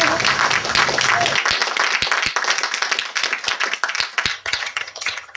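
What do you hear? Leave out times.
Audience applause.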